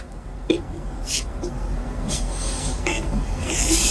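Chalk scraping on a chalkboard as straight lines are drawn along a wooden ruler: a few short strokes about a second apart, then a longer stroke near the end.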